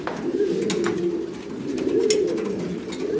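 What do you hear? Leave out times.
Buchon gaditano pouter pigeons cooing, many coos overlapping without a break, with a few light sharp clicks here and there.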